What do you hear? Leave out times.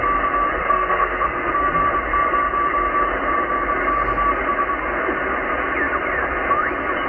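Yaesu FTdx10 shortwave transceiver in upper sideband being tuned through the Morse code segment of the 10-metre band: steady band hiss with signal tones sliding in pitch as the dial turns.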